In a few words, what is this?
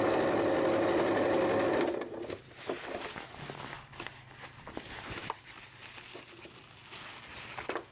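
sewing machine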